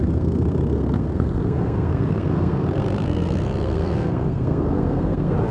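Several motorcycle engines running together at low speed as a group of bikes rolls off, the closest the single-cylinder KTM Duke 125 carrying the camera. Steady engine drone, with a rev rising near the end.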